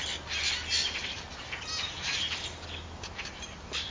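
A large flock of blackbirds calling together: many short, overlapping squawks and chirps.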